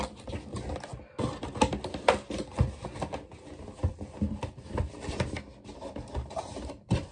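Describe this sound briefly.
Cardboard box being opened and handled by hand: flaps scraping and folding, packaging rustling.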